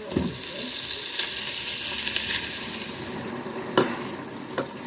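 Ground pork dropped into hot oil with sautéed onion and garlic: a soft thump, then a loud sizzle that fades after about three seconds. Two sharp clicks follow near the end.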